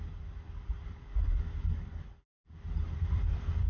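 Low background rumble with a faint steady hum, the room noise on the voiceover microphone between phrases, cut to dead silence for a moment about two seconds in.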